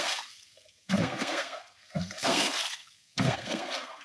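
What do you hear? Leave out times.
Water being bailed out with a hand-held scoop.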